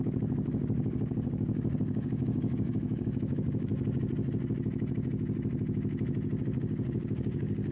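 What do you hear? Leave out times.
CFMoto 400NK's parallel-twin engine idling through an aftermarket M4 muffler.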